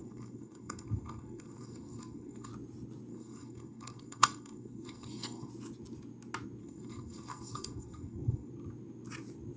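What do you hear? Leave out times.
Lego bricks being handled and pressed together.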